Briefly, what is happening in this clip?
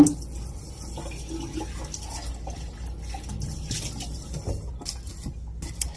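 Plastic shaker cup and lids knocking and clinking on a kitchen counter while tap water runs into the cup.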